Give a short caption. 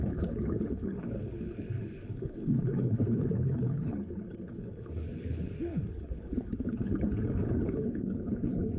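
A scuba diver breathing through a regulator, heard underwater.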